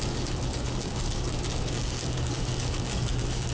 Mile End, Montreal, QC, Canada - Air conditioner broken with water drop by night
Air conditioner broken with water drop by night
REC: DPA 4060, AB